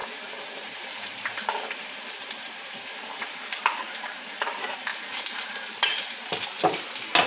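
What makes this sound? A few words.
frying vegetables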